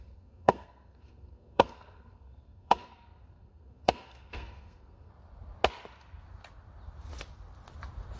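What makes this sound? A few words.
mallet strikes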